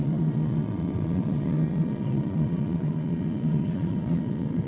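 Steady, loud rumble of an airliner's engines and rolling wheels heard from inside the cabin as the plane moves along the runway for take-off.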